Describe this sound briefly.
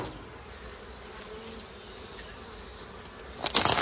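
Buckfast honey bees buzzing steadily around a hive.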